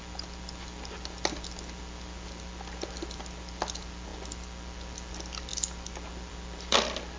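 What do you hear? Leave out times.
A few scattered light clicks and taps of a small grub screw and Allen key being worked into a model aircraft's tail-wheel sleeve.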